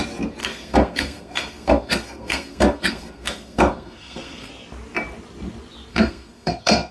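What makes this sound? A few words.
hammer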